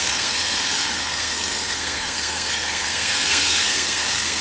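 Water poured from a bowl into a pan of browned pig knuckles and broth: a steady pour that stops suddenly near the end, just after a short knock.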